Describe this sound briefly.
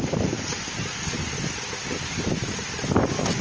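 A small motor scooter's engine running as it rides past close by, over a low, uneven rumble.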